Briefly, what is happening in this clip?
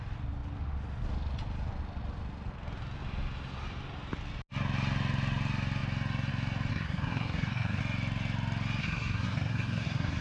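STIHL MH 700 petrol rotary tiller running steadily under load as its tines churn the soil.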